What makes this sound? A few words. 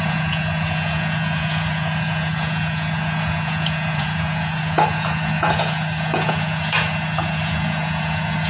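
spatula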